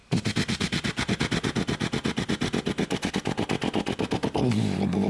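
A man imitating a helicopter's rotor with his mouth: a rapid, even chopping of about ten beats a second for some four seconds, ending in a drawn-out voiced note.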